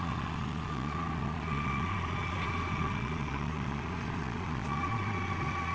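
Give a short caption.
John Deere tractor's diesel engine running steadily at low speed while it pulls a fertilizer spreader along the row. A higher whine comes and goes several times over it.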